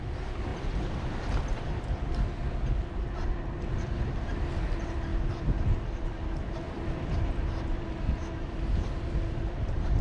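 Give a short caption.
Wind buffeting the microphone of a camera on a moving bicycle, with a steady hum running underneath that drifts slightly in pitch.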